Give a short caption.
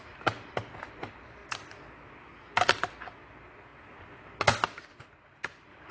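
Irregular plastic clicks and clacks from a laptop keyboard being pried out of its bezel with a plastic spatula, its keys rattling under the hands.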